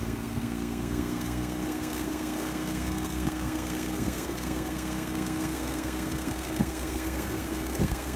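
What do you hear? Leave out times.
Motorboat outboard engine running steadily at moderate speed, its pitch shifting a little a few times.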